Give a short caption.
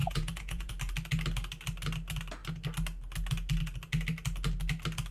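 Fast typing on a Kemove K98SE mechanical keyboard: a dense, continuous run of key clicks with a few brief pauses.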